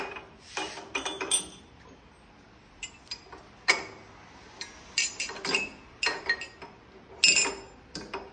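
Aluminium vibraharp bars clinking and knocking against each other and the metal frame as they are set by hand onto the posts, in irregular clusters, some strikes leaving a brief ring.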